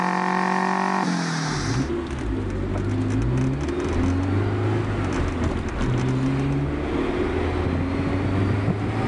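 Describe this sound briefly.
Saab 900 Turbo's turbocharged 2.0-litre straight-four, first idling steadily.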